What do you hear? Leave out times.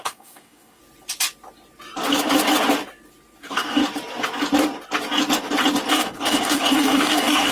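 Electric sewing machine stitching in three runs, starting and stopping.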